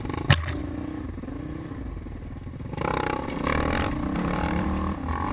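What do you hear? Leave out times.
Dirt bike engine running on a rough trail, its pitch rising and falling with the throttle, with rattling and scraping from the terrain.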